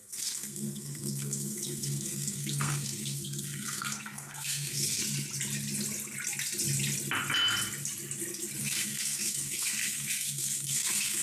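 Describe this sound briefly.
Tap water running steadily into a sink onto green lentils in a plastic colander as they are rinsed by hand.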